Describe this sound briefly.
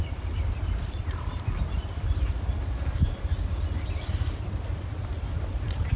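Outdoor ambience.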